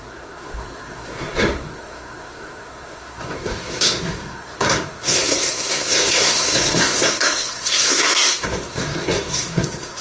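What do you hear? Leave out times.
Kitchen handling noises: rustling in two stretches.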